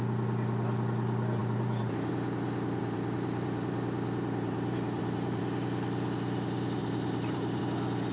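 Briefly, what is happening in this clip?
An engine idling steadily, a low hum of even pitch.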